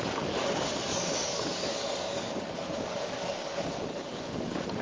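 Wind buffeting the action camera's microphone on a moving bicycle, over road and traffic noise on a city street, with a steady hum and a faint high falling whistle about a second in.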